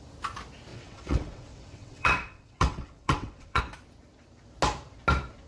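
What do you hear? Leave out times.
Hammer striking a Ford 6.0 VGT turbocharger's housing to knock it loose from the turbo.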